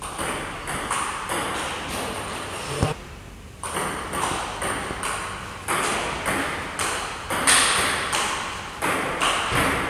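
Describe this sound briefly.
Table tennis rally: the ball cracking off the paddles and bouncing on the table in a steady run of sharp knocks, each one ringing out in the echoing hall.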